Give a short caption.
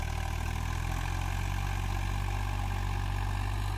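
Diesel tractor engine running hard and steadily, its level dropping and jumping back abruptly several times.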